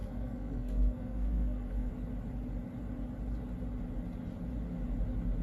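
Steady low rumble with a faint constant hum: background room noise. No distinct sound comes from the soldering work.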